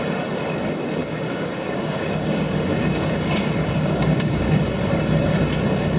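Boat engine running with a steady low drone that grows louder about halfway through.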